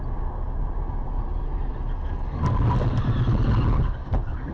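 Road and engine noise inside a car driving on a freeway, swelling louder about two seconds in as a pickup truck swerves across the lanes ahead. Near the end come two short sharp beeps and a lower horn-like tone.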